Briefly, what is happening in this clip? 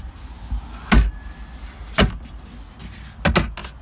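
Lid of a new replacement dashboard storage console in a 2016 Ford Edge being pushed shut and popped open again and again, its push-button latch catching and releasing.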